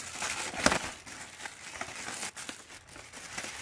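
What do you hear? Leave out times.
Crinkling and rustling of something being handled.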